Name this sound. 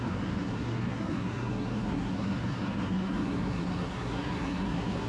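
lawn tractor engine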